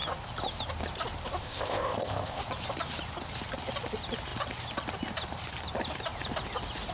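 A small flock of chickens clucking quietly with short scattered calls, and many small ticks as they peck at the feed on the ground.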